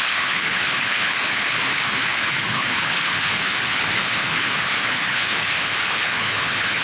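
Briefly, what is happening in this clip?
Heavy rainstorm: a downpour falling in a steady, dense hiss.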